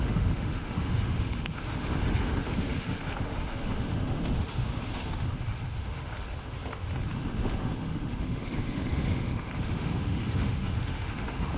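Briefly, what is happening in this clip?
Wind rushing over an action camera's microphone, with the mountain bike's tyres rolling over gravel and dry leaves during a fast downhill run.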